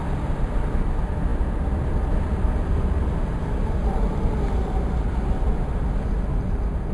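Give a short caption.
Road noise inside a car cabin at highway speed: a steady low rumble with tyre hiss.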